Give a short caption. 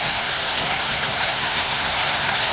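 Decorative fountain's water jets and falling sheet of water splashing steadily into its basin, growing gradually louder.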